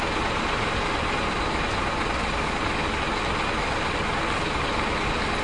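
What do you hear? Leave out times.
Bus terminal ambience: a steady rumble of bus engines and traffic.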